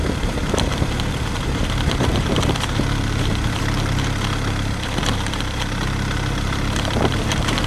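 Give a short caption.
BMW GS adventure motorcycle engine running steadily while riding a gravel track.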